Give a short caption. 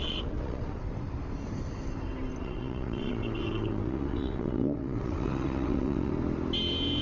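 Motorcycle engines running in traffic, rising and falling in pitch as the throttle is opened and closed, with wind rumble on the riding microphone.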